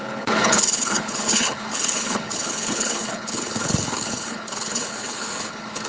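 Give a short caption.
Wood lathe turning a wooden blank while a hand-held turning chisel cuts it. A scraping, shaving hiss comes in many short passes as the tool is pushed in and drawn back, over the steady hum of the running lathe.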